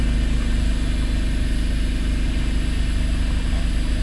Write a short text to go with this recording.
Cicadas sound, Dogs barking, Ecological pool, A small village in the evening